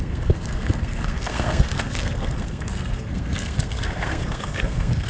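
Choppy sea water sloshing and lapping around a wading angler close to the microphone, a steady low rumble with small splashes and knocks scattered through.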